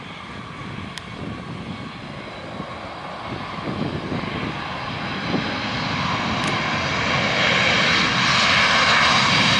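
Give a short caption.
Engines of a Jetstar Airbus A320-family airliner at takeoff power as it rolls down the runway.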